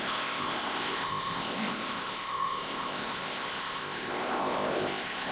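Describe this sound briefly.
Dyson V15 Outsize cordless stick vacuum running steadily on medium power, its fluffy soft-roller floor head pushed across a laminate floor. The rush of air carries a thin steady whine.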